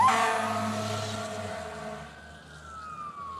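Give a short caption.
Fire truck siren on an emergency run, wailing in long cycles.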